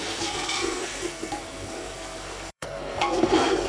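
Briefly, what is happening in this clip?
Onion, tomato and spice masala sizzling and bubbling in oil and a little water in a large metal pot, stirred with a slotted spatula that scrapes and clicks against the pot.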